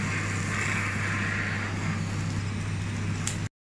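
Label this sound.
blowtorch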